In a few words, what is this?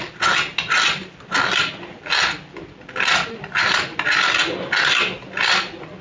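clay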